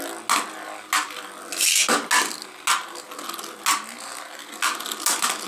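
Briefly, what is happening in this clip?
Two Beyblade spinning tops, Victory Valtraek and Xeno Xcalius, spinning and clashing in a plastic basin: a fast, irregular run of sharp plastic-and-metal clacks as they collide and strike the basin wall, with a faint whir of spinning between hits.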